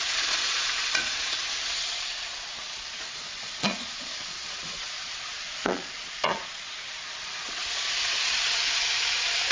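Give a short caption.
Cubes of skirt steak sizzling as they brown in hot oil in a frying pan, turned with a slotted spatula that scrapes against the pan.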